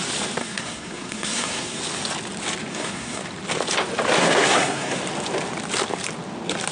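Rustling and crackling of cedar branches and dry leaf litter underfoot as cut cedar trees are handled, with a louder swish about four seconds in as one tree is heaved onto a utility vehicle's cargo bed.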